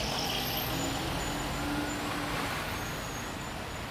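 Steady low background rumble of distant road traffic, with a faint brief hum in the middle.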